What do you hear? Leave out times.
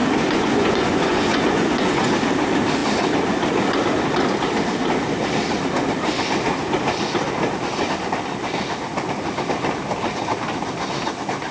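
Railway passenger coaches rolling past, their wheels clicking over the rail joints. The sound fades steadily as the train moves away.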